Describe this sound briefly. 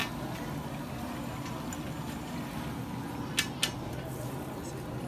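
Busy street-market ambience.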